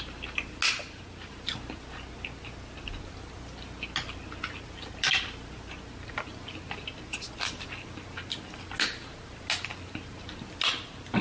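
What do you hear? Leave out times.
Crab leg shells cracking and snapping as they are broken apart by hand to get at the meat: scattered sharp cracks at irregular intervals.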